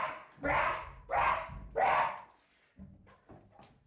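A drunk young man letting out four loud, rough, bark-like shouts in quick succession, strange non-word yells that the uploader puts down to the alcohol. Faint knocks follow near the end.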